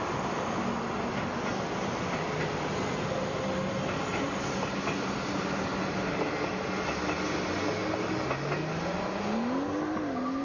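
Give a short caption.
Suburban electric multiple-unit train running past on the line, a steady rumble of wheels on rail with motor whine whose pitch glides up and down.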